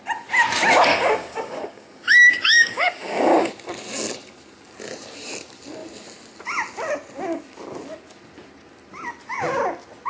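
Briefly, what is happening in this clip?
Three-week-old Jack Russell terrier mix puppies yipping and whimpering in short, scattered high calls.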